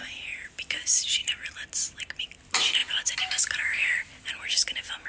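A young woman whispering close to the microphone, in continuous hushed speech.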